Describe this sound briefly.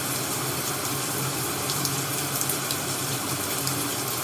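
Wood fire crackling as an ambience track: a steady hiss with scattered small pops and crackles.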